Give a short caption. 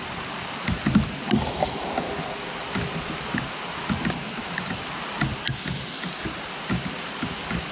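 Wind and rain on the camera's microphone during a heavy shower: irregular low buffeting rumbles with sharp ticks of raindrops striking the camera.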